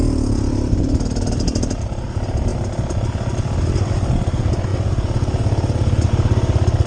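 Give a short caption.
Beta Xtrainer 300 two-stroke dirt bike engine running steadily at low revs, its loudness rising and falling slightly with the throttle.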